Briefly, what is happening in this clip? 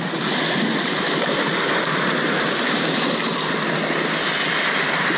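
Small waves breaking and washing against a wooden groyne.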